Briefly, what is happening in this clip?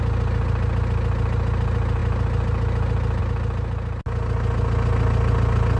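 Case IH 845XL tractor's diesel engine idling steadily.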